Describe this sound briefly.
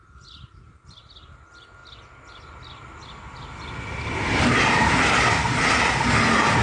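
A train passing over the level crossing.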